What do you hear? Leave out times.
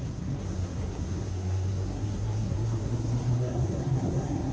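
Steady low rumble of a car's engine and tyres, heard from inside the cabin while driving slowly in city traffic.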